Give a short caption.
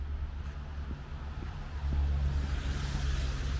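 Winter city street ambience.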